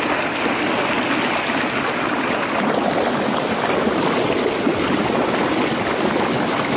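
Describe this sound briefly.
Mountain stream rushing over boulders and small cascades, heard close to the water's surface as a steady rush.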